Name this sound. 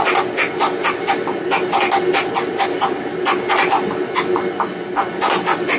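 keyboard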